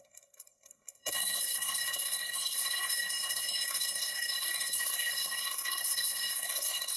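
Westclox Big Ben Loud Alarm wind-up alarm clock going off about a second in, after a few faint clicks: a loud, continuous, rapid ringing of its bell. It rings with the hands at about 4:40 though set for 5, so the alarm hand is out of adjustment.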